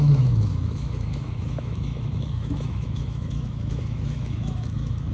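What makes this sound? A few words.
horse hooves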